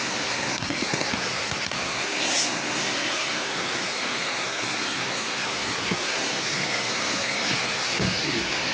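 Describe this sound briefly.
Steady rush of a shallow river running over rocks.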